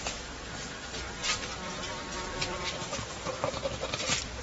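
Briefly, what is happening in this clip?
A cocker spaniel puppy nosing and stepping about among leafy plants and dry grass: faint rustling with many scattered small clicks and ticks.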